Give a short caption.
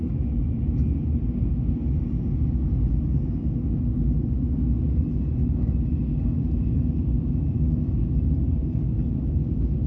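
Steady low rumble of a Shinkansen bullet train running at speed, heard inside the passenger cabin.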